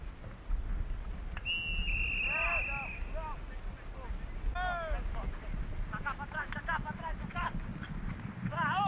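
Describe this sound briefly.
Polo players shouting short calls to one another across the field, heard from a distance in bursts, with a few sharp knocks.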